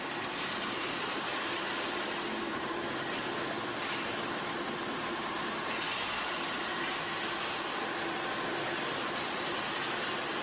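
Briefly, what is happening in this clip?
Nimbus Junior 2 motorised dumper's engine running steadily at a constant speed.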